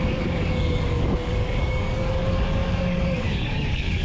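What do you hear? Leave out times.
Electric go-kart drive motor whining at speed.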